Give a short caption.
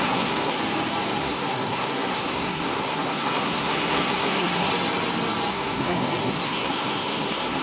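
Large log band saw running steadily as its blade cuts through a trembesi (rain tree) log into slabs.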